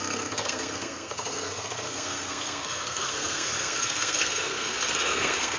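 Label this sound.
auto-rickshaw engine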